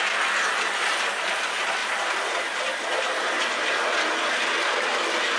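OO gauge model tank wagon train, hauled by a model steam tank locomotive, running along the track: a steady mechanical running noise with many small wheel clicks over the rail joints.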